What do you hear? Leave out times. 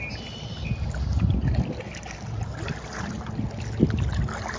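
A kayak being paddled on calm lake water: uneven paddle strokes and water moving along the hull, with some wind on the microphone.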